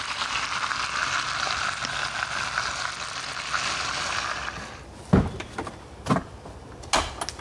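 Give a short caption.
Camp cooking: utensils and cookware clinking and knocking.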